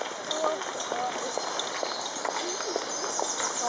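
Horses' hooves clip-clopping on a tarmac road as mounted King's Troop, Royal Horse Artillery horses walk past: a quick, uneven run of sharp hoof strikes.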